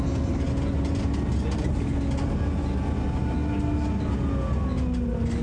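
Bus engine running under way, a low rumble with a loud 'hoover' whine over it whose pitch sinks slowly and drops a step about four and a half seconds in.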